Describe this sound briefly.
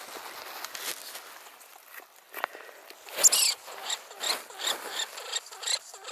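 Norwegian lemming calling in alarm.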